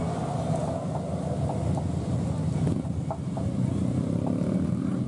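Coach bus engine rumbling steadily as the bus drives past, mixed with the noise of motorcycles and other traffic on the road.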